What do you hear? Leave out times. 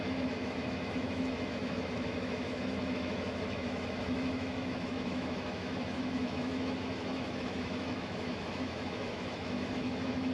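Diesel pump test bench running with a steady hum, turning a rebuilt Toyota 2KD Denso common-rail high-pressure fuel pump on a bench test.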